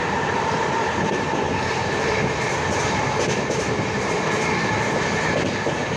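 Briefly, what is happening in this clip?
Tamil Nadu Express passenger train running at speed: a steady rumble of wheels on the rails with a rapid clickety-clack over the rail joints.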